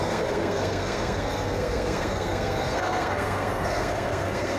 recorded june 29th, 2008.
part 2 of recording.
project: "hasenbrot - a private sound diary"